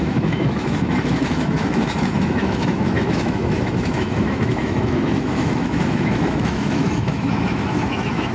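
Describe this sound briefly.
GR12 diesel-electric locomotive's engine running as it pulls away.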